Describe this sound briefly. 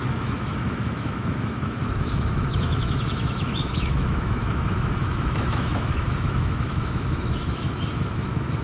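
Diesel engine of a BDZ class 75 narrow-gauge locomotive running steadily during shunting, a continuous low rumble.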